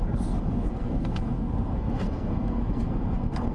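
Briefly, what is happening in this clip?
Steady road and engine noise inside a car cabin at highway speed, a continuous low rumble with scattered sharp clicks.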